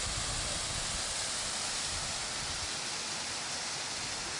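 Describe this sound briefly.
Steady rush of falling water from a waterfall on a mountain stream.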